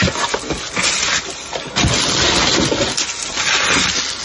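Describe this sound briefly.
Packaging being handled: cardboard and bubble wrap rustling, crinkling and tearing irregularly as an item is pulled out of its box and unwrapped, with a few sharp crackles along the way.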